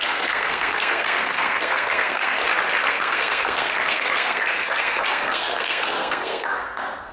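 Audience applauding steadily, a dense patter of many hands clapping that dies away near the end.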